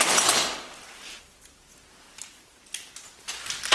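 Loud rustling and clattering of objects and debris being handled, lasting about a second at the start, with a few light knocks after it and a second, shorter rustle near the end.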